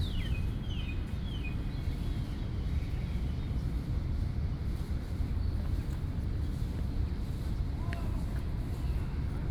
Drunken Moon Lake, National Taiwan University - Sitting on the lake
At the university, Sitting on the lake, Footsteps, Bird sounds
Taipei City, Taiwan, 4 March 2016, ~16:00